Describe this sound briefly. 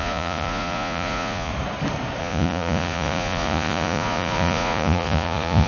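Peterbilt 520 garbage truck with a McNeilus ZR rear-loader body, its engine growing louder as it drives closer.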